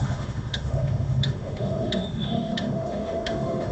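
A car's turn-signal indicator ticking faintly, about one tick every 0.7 seconds, heard inside the cabin over the low steady hum of the idling engine.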